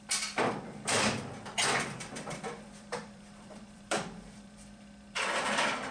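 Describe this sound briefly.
Metal clanks and knocks from an old gas cook stove's oven door and rack as a baking pan is put in and the door shut, with a steady low hum underneath.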